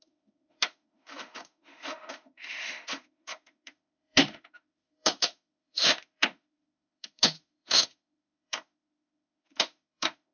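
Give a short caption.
Small magnetic balls clicking as they snap together. The sharp clicks come at irregular spacing, with a few short stretches of softer clattering as strips of balls are pressed and rolled into place.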